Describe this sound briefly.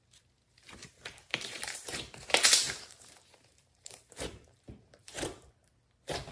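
Hands squeezing, pressing and stretching a large lump of slime with clay mixed in.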